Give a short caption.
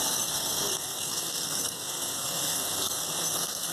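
Sliced onions frying in hot oil in a pot: a steady sizzling hiss.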